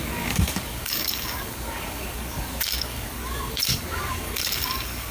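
Light clicks and taps of small wooden toy pieces being handled, about five spread over a few seconds, with a duller knock about half a second in.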